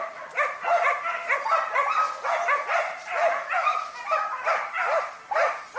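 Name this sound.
dog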